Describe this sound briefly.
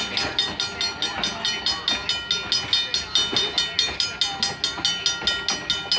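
Railroad crossing bell ringing in rapid, even strokes while the train's cars roll past the crossing.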